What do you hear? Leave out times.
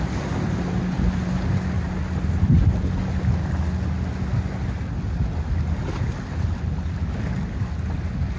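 Motorboat engines droning steadily as powerboats run past at speed.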